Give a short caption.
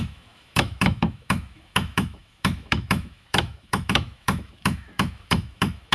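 A mallet striking a pointed tool, driving plugs of packed coconut fibre into the stitch holes of a sewn wooden boat's hull.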